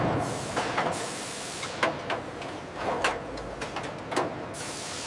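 Sheet-metal stamping press and shop machinery: a steady hiss with irregular knocks and clanks about once a second.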